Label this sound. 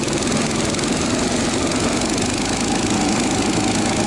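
motodog engine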